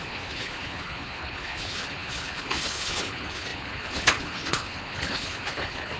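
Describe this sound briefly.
Rustling of fabric and paper with scattered light clicks and knocks as hands handle a jersey and a printed paper certificate in a cardboard box.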